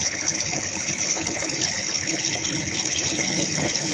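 Two taps running steadily, their streams of water splashing into a sink and onto a stainless steel strainer bowl.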